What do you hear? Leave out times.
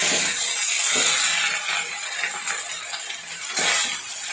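A spatula stirs and scrapes a raw banana and cowpea thoran around a hot nonstick wok, with repeated short scrapes and knocks against the pan.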